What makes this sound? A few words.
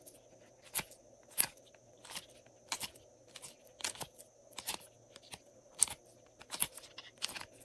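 slime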